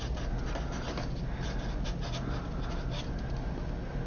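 Sharpie felt-tip marker writing on paper: a quick run of many short strokes as a couple of words are written out.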